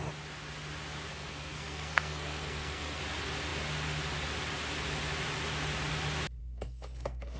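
Room tone: a steady hiss with a low hum and one faint tick about two seconds in. Near the end it changes to quieter ambience with light clicks and crinkles as hands start handling a cardboard mailer box.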